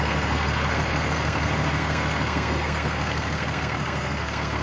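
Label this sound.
crane engine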